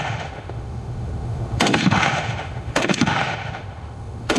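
Rifle shots from an M1 Garand (.30-06) and an M4 carbine (5.56 mm): three sharp reports, roughly a second to a second and a half apart, each trailing off in a rolling echo.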